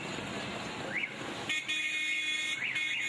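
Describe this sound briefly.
Busy street traffic of motorcycles and cars, with vehicle horns honking in several clusters of short blasts over a steady bed of engine noise and people's voices.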